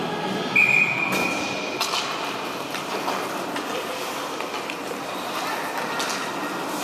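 Indoor rink sound of youth ice hockey play: skates scraping on the ice and a few sharp clacks of sticks and puck, with a brief high-pitched tone about half a second in.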